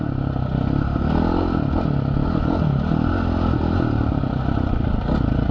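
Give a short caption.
Husqvarna FC450 dirt bike's single-cylinder four-stroke engine under way, its pitch rising and falling again and again as the throttle is worked on a trail ride. Short clattering knocks from the bike over rough ground come through now and then.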